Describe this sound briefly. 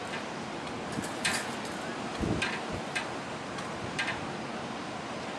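Steady rush of hurricane wind and rain.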